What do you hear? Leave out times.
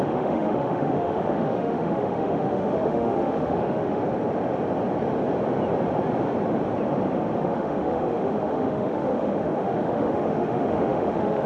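Sea surf breaking and washing on a shingle shore.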